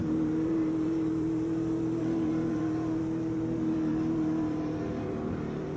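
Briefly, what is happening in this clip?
C7 Corvette's V8 engine under hard throttle, heard from inside the cabin.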